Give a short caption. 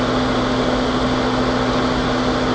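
Steady electrical hum with an even blowing hiss from a hot-air rework station running while PS5 HDMI port pins are soldered.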